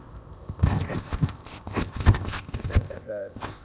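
Wind buffeting the microphone of a handheld camera, with irregular knocks from handling, starting about a second in.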